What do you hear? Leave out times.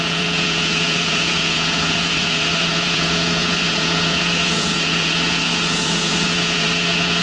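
Engine and propeller of an ultralight trike running steadily at cruise in flight, an unchanging drone mixed with rushing wind.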